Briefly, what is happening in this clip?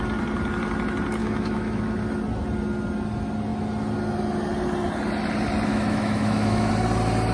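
Mini excavator's diesel engine running steadily while its hydraulics lift and carry a load of pavers in a band clamp.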